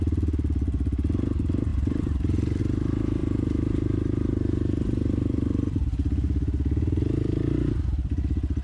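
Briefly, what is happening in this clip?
Hero XPulse 200's single-cylinder engine running under load at low speed.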